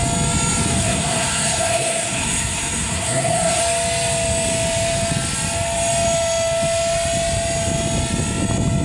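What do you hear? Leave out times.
Blade 300 CFX electric RC helicopter in flight: a steady high whine from its brushless motor and spinning rotors, held at one pitch, with rotor noise that swells and fades and shifts in tone as the helicopter moves around the sky.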